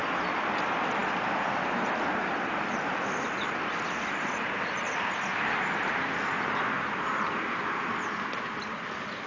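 Steady rushing noise that swells past the middle and eases off near the end, with the faint, soft hoofbeats of a horse trotting on arena sand under it.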